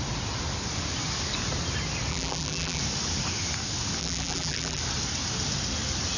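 Lawn sprinklers hissing as they spray water, the hiss growing stronger about halfway through, over a steady low rumble. A few faint bird chirps come through.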